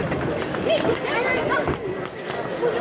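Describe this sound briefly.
Voices of spectators and corner men calling out over a busy hall background, with a few sharp knocks.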